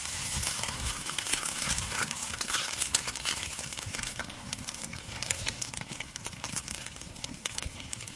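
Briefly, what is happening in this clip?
Butter sizzling in the handle-less frying-pan top of a Trangia over a campfire, with a spoon scraping and stirring in the pan.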